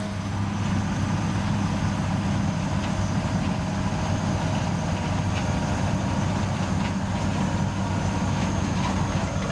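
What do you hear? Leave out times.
John Deere S670i combine harvester with its six-cylinder 9-litre PowerTech PSX diesel, running steadily while harvesting rice: a constant low engine drone under a hiss.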